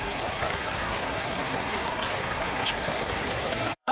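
Steady outdoor city background noise, an even hiss with a low rumble like distant traffic. It cuts off suddenly just before the end.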